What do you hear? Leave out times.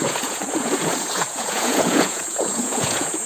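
Shallow pool water sloshing and lapping in small, irregular splashes as people wade and grope among the stones with their hands.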